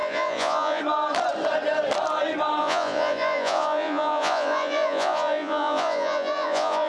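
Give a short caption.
A crowd of men chanting together while beating their chests with open hands in matam.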